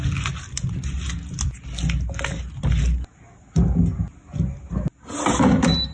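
Kitchen handling sounds: paprika shaken from a jar over potato wedges in a glass bowl, then the wedges knocked and set into an air fryer's metal basket with metal tongs. A louder scrape or clatter comes about five seconds in.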